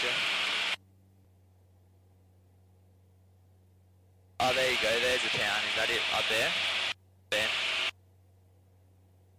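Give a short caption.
Light-aircraft intercom or radio audio switching open and shut: short bursts of hiss.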